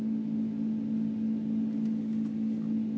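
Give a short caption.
Boeing 747-200's jet engines and rushing air heard inside the passenger cabin during the climb after takeoff: a loud, steady drone with a strong low hum that holds an even pitch.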